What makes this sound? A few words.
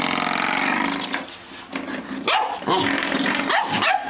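dog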